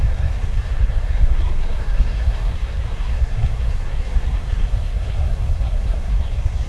19:00 Berlin, Buch, Mittelbruch / Torfstich 1